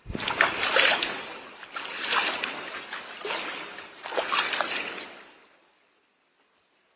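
Water splashing and sloshing as a person bathes sitting in a shallow stream. It starts suddenly, comes in three swells of splashing, and fades out about six seconds in.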